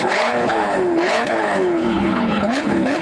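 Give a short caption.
BMW M3's naturally aspirated V8 being revved hard through its quad exhaust in a series of quick throttle blips, the engine note climbing and dropping over and over.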